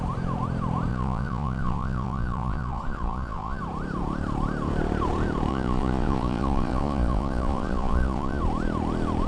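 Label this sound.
ambulance siren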